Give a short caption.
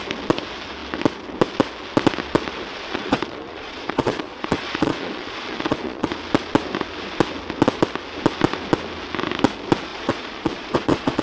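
Fireworks display.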